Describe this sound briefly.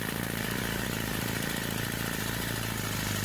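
Pneumatic rock drill hammering holes into rock, powered by a portable air compressor, alternating with a wheel loader's engine running.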